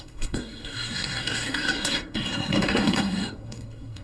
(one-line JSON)
{"title": "quarry, metal shed, Marušići, Croatia - void voices - stony chambers of exploitation - metal shed", "date": "2015-07-22 19:05:00", "description": "dry leaves, with sharp flat carved stone in hand, touching the walls and objects inside - metal thing and plastic chair ...", "latitude": "45.41", "longitude": "13.74", "altitude": "267", "timezone": "Europe/Zagreb"}